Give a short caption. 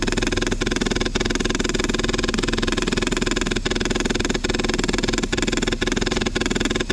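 Vehicle engine and road rumble heard from inside a steel-walled rear compartment.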